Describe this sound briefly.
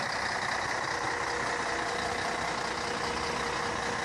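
Rear-mounted Scania diesel engine of a vintage coach running steadily at idle.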